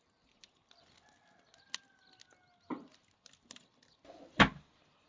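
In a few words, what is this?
rooster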